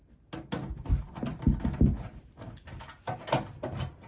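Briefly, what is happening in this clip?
Hand screwdriver turning out a power-supply screw in a metal PC case: irregular small clicks and scrapes of the tip in the screw head.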